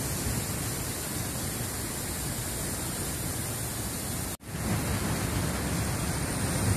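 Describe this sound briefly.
Urami Falls, a waterfall in Nikko, with water falling onto rocks in a loud, steady rush. The sound is cut off abruptly a few times, with brief silences between takes.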